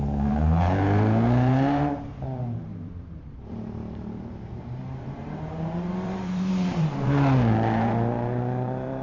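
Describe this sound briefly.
Proton Persona's four-cylinder engine breathing through a new full stainless-steel 4-2-1 exhaust system and extractor, accelerating hard as the car drives off.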